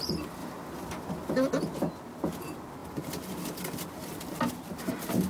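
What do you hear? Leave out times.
Young Birmingham roller pigeons cooing softly, with scattered taps and rustles in the straw bedding.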